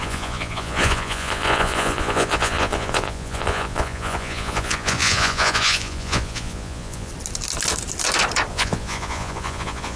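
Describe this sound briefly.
Hands handling and arranging paper cutouts on a scrapbook journal page: rustling and scraping with small ticks and taps.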